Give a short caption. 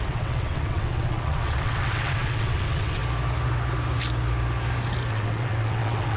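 Diesel locomotives of a heavy oil train working hard up a grade in the distance: a steady low drone that slowly fades as the train pulls away.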